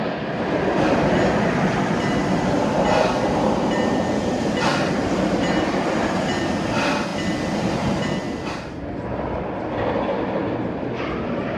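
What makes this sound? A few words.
roller coaster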